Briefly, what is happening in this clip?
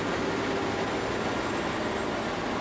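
John Deere 9510R tractor's 13.5-litre six-cylinder diesel engine running hard under load as the tractor pushes and packs corn silage with a dozer blade.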